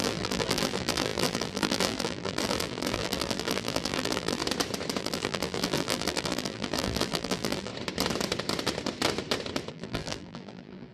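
Fireworks display: a dense, rapid crackle of bangs and pops from fountains and aerial shells, thinning out and fading about nine and a half seconds in.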